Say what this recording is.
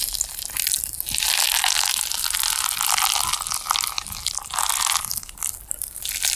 Squish from a pot of overcooked rice and a spoon.
Gross, Foley